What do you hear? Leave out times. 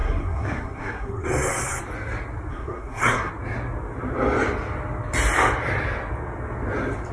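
A man breathing hard from exertion.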